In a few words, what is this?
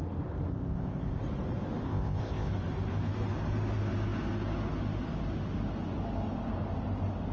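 engine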